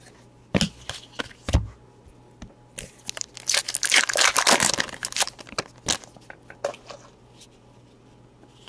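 A trading card pack's wrapper torn open by hand: a crinkling rip that starts about two and a half seconds in and lasts around three seconds, after a few light taps of cards being handled.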